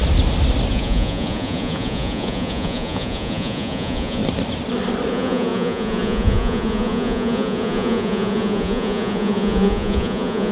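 A wood fire crackling faintly in a fire barrel. About four seconds in, this gives way to a steady hum of many honey bees buzzing.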